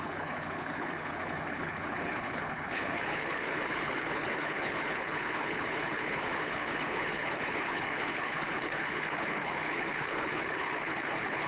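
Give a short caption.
MAN TGA 480 timber truck's diesel engine running steadily while its hydraulic loader crane works, lifting a large log.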